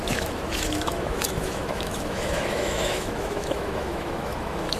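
A hand mixing and squeezing rice with fish curry on a steel plate: soft wet squishing with a few light clicks, over a steady background hiss.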